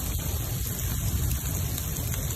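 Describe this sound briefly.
Log bonfire burning with a steady hiss and low rumble, and a few faint crackles, in falling rain.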